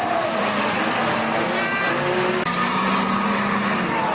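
A pack of unlimited banger race cars racing, several engines running together at different pitches that rise and fall.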